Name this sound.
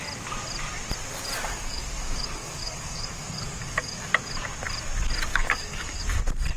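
bungee cord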